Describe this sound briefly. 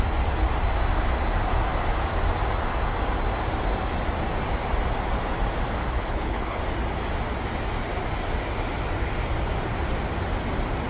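Jet noise from an Airbus A330-200F freighter's two Rolls-Royce Trent 700 turbofans at takeoff power.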